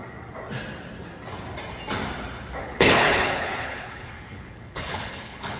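Gym weights and equipment thudding and clanking: five or so sudden knocks, the loudest about two and a half seconds in, ringing out for over a second.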